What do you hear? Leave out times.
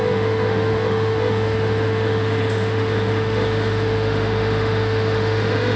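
Terex mobile crane's diesel engine running steadily: a constant low drone with a steady higher hum above it.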